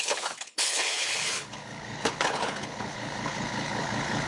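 Pneumatic can crusher firing: a sharp hiss of air with a knock as the button is pressed. About a second in, an air compressor kicks on and runs steadily with a fast, even pulse.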